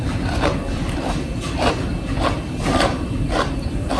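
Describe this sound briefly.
Baby monkey chewing food.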